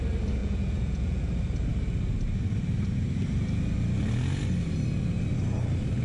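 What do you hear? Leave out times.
TGB Blade 1000 quad's V-twin engine running under way at low speed, its note rising and falling a few times as the throttle is opened and closed.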